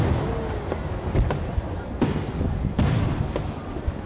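Aerial firework shells bursting overhead: a series of sharp bangs at irregular intervals, the loudest about three seconds in.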